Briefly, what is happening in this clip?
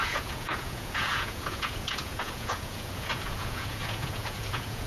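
Irregular light clicks and short scratchy rustles of hands handling and pressing a plastic vent visor into place along a car door's window frame.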